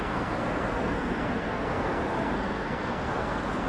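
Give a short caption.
Steady road traffic noise from cars driving along a multi-lane road, a continuous rumble with a few vehicles swelling louder as they pass.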